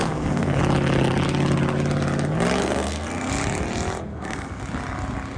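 Pickup truck engine revving hard as its tyres spin through deep mud, with loud mud spraying off the wheels. The engine holds a steady pitch for a couple of seconds, climbs about two and a half seconds in, then drops away.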